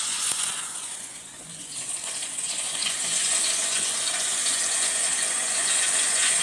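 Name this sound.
sizzling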